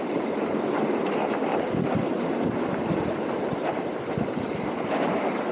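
Steady wash of sea and wind noise on the microphone, with a few faint ticks.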